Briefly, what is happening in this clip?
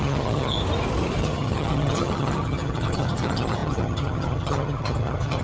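Farm tractor diesel engines running, with many short clattering rattles as tractors pull trolleys past.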